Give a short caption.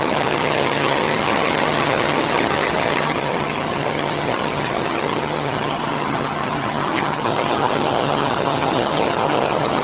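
Shallow creek water rushing over rocks and through small cascades as a steady rush.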